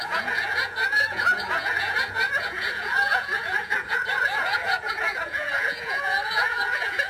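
Several people laughing without pause, many voices overlapping.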